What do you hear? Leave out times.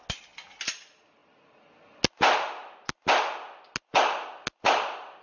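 A string of handgun shots fired in quick succession, each ringing off in the echo of an indoor range.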